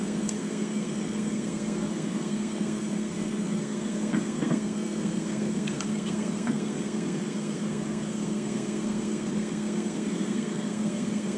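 Steady low electrical hum with a faint high whine above it, and a few faint soft clicks about four to six seconds in.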